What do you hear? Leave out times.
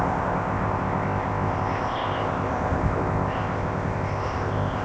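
Steady outdoor background rush with no distinct source.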